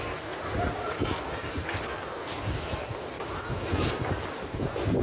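A cricket chirping in a fast, steady, even pulse of high-pitched notes, with dull irregular knocks and rustle underneath from the handheld camera being carried.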